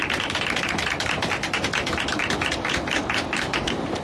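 A small group of people applauding: quick, overlapping handclaps.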